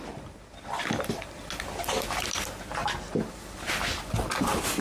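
Hands handling small items and packaging as they are put back into a box: scattered light taps, clicks and rustles at irregular intervals.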